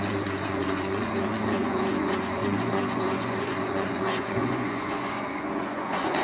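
Immersion blender running in a pot of thick soup, puréeing it: a loud, steady motor hum with churning, its pitch stepping up and down a few times as the load changes. It cuts off abruptly shortly before the end.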